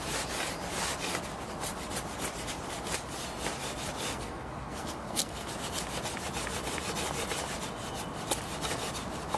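Garden machete pulled two-handed along a peeled log like a drawknife or cabinet scraper, in repeated scraping strokes that shave the wood flat.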